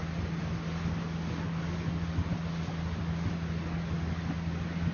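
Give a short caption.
Small boat motor running at a steady, unchanging pitch as an inflatable dinghy moves along a canal, with water rushing along the hull and wind buffeting the microphone.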